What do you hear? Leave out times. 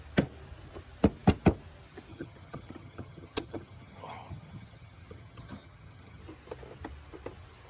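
Hands refitting an engine intake hose and its fittings: scattered sharp clicks and knocks.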